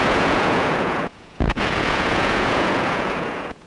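Two artificial lightning discharges from a high-voltage laboratory generator striking the lightning rods. Each starts with a sharp crack and goes on as a loud, steady crackling hiss. The first cuts off about a second in; the second cracks about one and a half seconds in and lasts about two seconds.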